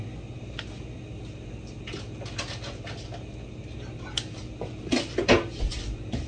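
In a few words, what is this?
kitchenware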